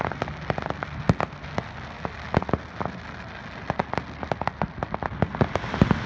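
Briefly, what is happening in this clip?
Aerial fireworks going off.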